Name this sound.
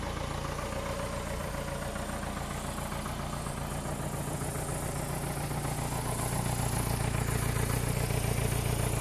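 tractor engine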